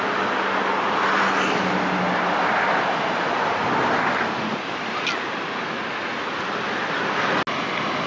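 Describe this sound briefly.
Ocean surf breaking and washing ashore.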